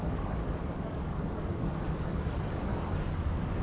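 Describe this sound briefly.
Steady rushing noise of water running down the tube slides, with wind on the microphone.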